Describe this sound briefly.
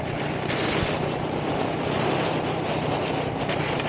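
Motorcycle engine running steadily while riding along in traffic, with road and wind noise, as heard from the rider's own bike.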